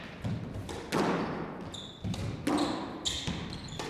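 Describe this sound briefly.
A squash rally. The ball gives a few softer, evenly spaced knocks.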